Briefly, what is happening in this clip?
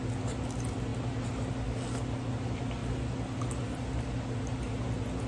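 Close-miked mouth sounds of someone chewing a mouthful of cheeseburger and grilled jalapeño, wet squishing with small clicks, over a steady low hum.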